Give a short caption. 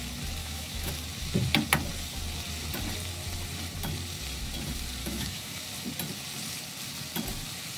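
Chicken, green pepper and onion sizzling in a wok while being stirred with a metal spatula and tongs, with a few sharp clicks of metal on the pan.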